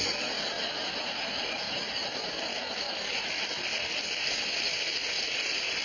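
Studio audience applauding and laughing, starting suddenly and holding steady.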